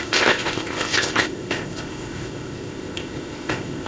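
Clear plastic bag of wax melts crinkling as it is handled: a cluster of sharp crackles in the first second and a half, then quieter, with one more crackle near the end.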